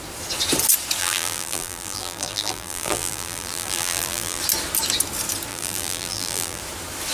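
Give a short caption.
Irregular metal clicks and clinks of tools and parts on a mini lathe's toolpost as the parting tool's height is reset, because it sat a bit high of centre.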